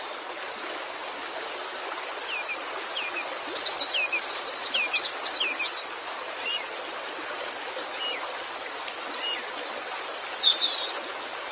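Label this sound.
birds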